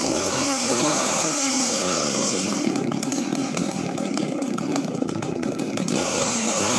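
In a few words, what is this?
chainsaw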